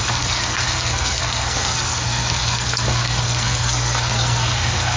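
Food frying in oil in a wok: a steady sizzle with scattered small crackles as soaked rice vermicelli is dropped in on top of the shrimp, egg and onion, over a low steady hum.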